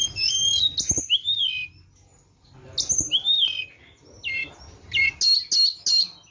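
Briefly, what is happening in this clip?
Blue flycatcher (tledekan) singing.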